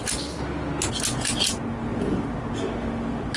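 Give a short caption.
Small magnetic balls snapping into place against each other: irregular sharp clicks, often in quick runs of two to four.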